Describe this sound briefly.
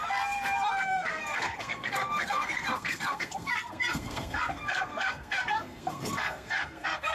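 Flock of chickens clucking continuously, many birds calling over one another, with a rooster crowing now and then.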